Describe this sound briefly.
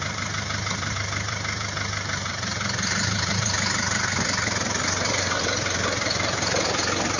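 New Holland TL70 tractor's diesel engine running, from idle as the tractor starts to drive away.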